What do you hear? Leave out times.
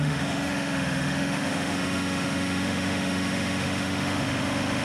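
Pre-war racing car's four-cylinder engine idling unevenly.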